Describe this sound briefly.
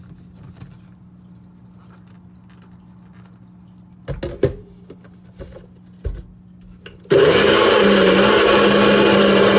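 Personal bullet-style blender blending blueberries and banana into a milkshake: a few light knocks of the cup and blade being handled.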